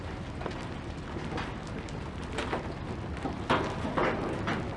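Hail falling hard onto pavement and other hard surfaces: a steady hiss of falling ice and rain broken by scattered sharp cracks of individual hailstones, the loudest nearly four seconds in.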